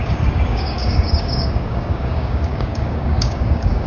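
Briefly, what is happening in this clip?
Outdoor ambience.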